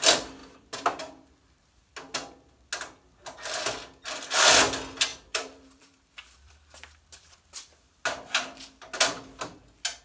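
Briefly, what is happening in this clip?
Metal clicks, knocks and rattles from hands working on a steel rolling tool cart. They come in irregular clusters.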